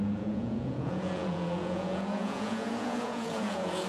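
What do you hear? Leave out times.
Rally car engines driven hard through a special stage, the revs climbing and dropping with each gear change.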